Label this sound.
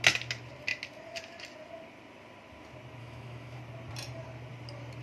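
phone repair tools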